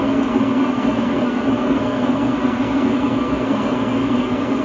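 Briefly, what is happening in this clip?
Lampworking bench torch burning steadily, a constant hum and hiss.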